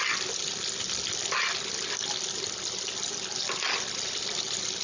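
Hot oil sizzling steadily in a screened pot as a fish head deep-fries, with three short scrapes of a metal spoon scooping fish-fry breading in a metal baking pan.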